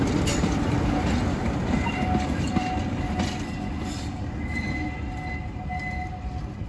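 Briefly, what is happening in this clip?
Train of Mark 3 coaches rolling past close by: a steady rumble of wheels on track with clicks over rail joints and thin, on-and-off wheel squeal on the curve.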